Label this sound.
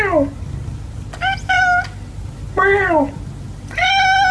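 cat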